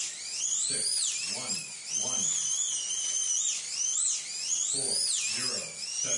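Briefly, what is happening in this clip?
Electric slot cars racing on a multi-lane track, their motors whining high, rising and falling over and over as they speed up and slow through the corners.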